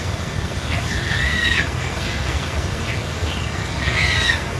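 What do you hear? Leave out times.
Hens clucking and calling faintly: a scattering of short calls with no steady rhythm.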